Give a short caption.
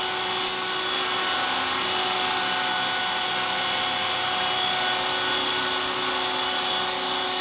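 CopterX 450 Pro electric radio-controlled helicopter hovering, its motor, drive gears and rotor blades giving a steady whine that holds one pitch throughout.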